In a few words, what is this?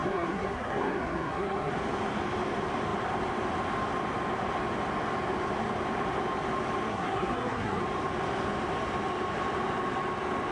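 drone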